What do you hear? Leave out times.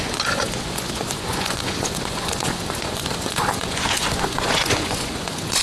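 Wood campfire crackling and popping.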